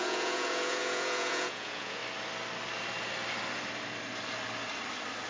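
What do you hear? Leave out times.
Helibrás AS-350 B3 Esquilo helicopter running loud and close, a steady turbine whine with rotor noise.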